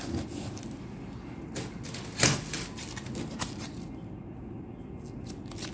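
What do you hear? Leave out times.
Packaging being handled on a table: scattered short rustles and sharp clicks from a cardboard carton and its paper shipping label over a low steady room noise.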